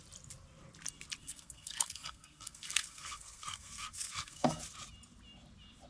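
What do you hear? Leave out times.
Shallow water splashing and sloshing in irregular spells as a Shar Pei wades and moves in it.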